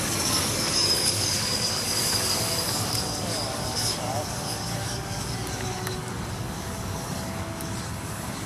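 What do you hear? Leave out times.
Radio-controlled scale model F-16 jet flying overhead, its engine a steady high-pitched whine.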